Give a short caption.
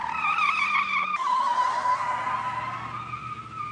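A car drifting: tyres squealing over a revving engine, in two long swells.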